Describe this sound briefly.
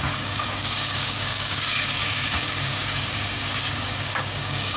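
Chicken pieces frying in oil with browned onion and garlic, sizzling as they are stirred and turned with a plastic spatula that clicks and scrapes against the pan. The sizzle swells now and then as the pieces are moved.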